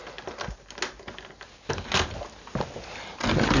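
A few scattered clicks and knocks, the clearest about one and two seconds in, as the conservatory door is unlatched and opened onto the garden.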